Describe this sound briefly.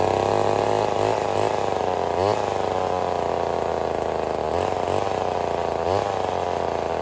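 Homelite XL-12 two-stroke chainsaw engine running after its rebuild.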